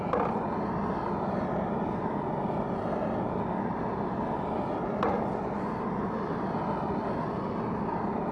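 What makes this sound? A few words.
blow torch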